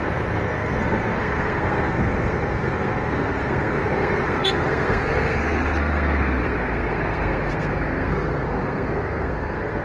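Steady street traffic noise from cars on a busy road, with a low engine rumble swelling for about a second near the middle and a single sharp click just before it.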